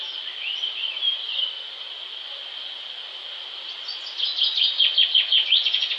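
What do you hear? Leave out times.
Birds chirping over a steady high insect drone.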